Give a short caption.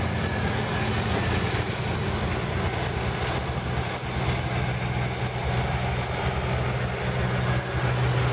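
Diesel tractor-trailers and cars driving past on wet pavement: a steady low diesel engine note runs under tyre noise that swells as vehicles pass close.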